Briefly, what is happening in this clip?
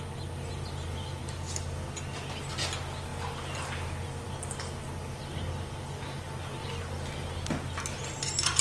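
Irregular light metal clicks and clinks of wrenches working the tappet adjusting screw and locknut of a Willys F-134 Hurricane engine's exhaust valve, with a feeler gauge in the lash gap, while the too-loose clearance is being closed up. Some clicks come in quick clusters, over a steady low hum.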